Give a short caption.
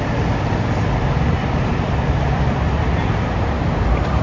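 Steady low rumble of traffic and engines on the expressway below.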